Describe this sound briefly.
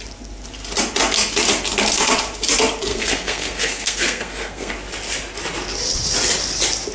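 Pet ferrets scampering and tussling on a shaggy rug and crawling through flexible corrugated plastic tubes.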